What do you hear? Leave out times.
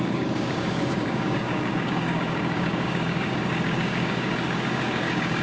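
Off-road 4x4 vehicle engine running steadily at a constant pitch.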